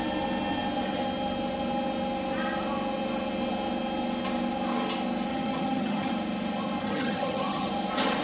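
SMRT C151 metro train running and slowing along the station platform, heard from inside the carriage: steady whining tones from the electric traction drive with a rumble underneath. A short hiss cuts in about eight seconds in.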